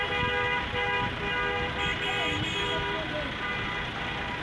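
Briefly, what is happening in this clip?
Busy road traffic at a city intersection: engines and road noise throughout, with vehicle horns honking repeatedly.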